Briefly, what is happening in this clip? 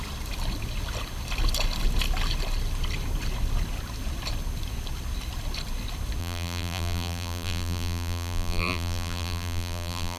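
Strong wind buffeting the microphone as a steady low rumble, with small waves washing against shoreline rocks and a few faint clicks.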